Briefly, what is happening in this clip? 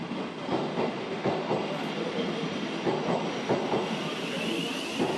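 Electric multiple-unit passenger train running along a station platform: wheels clicking over rail joints, with a steady high whine.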